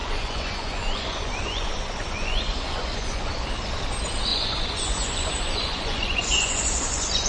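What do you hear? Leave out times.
Rainforest ambience: many birds calling in scattered clusters of short high chirps and downward-sliding notes, over a steady background hiss.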